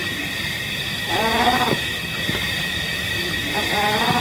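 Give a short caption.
Newborn baboon crying.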